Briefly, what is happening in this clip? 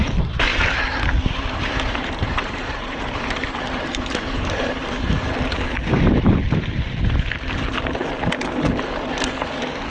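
2016 Giant Trance 2 mountain bike rolling along a dry dirt trail: tyres on dirt and loose stones with many small clicks and rattles, under steady wind noise on the microphone.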